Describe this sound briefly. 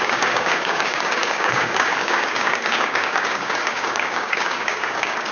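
A roomful of people applauding.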